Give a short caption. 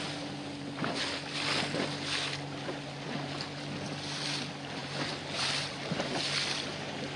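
Engine of a small motorboat running steadily.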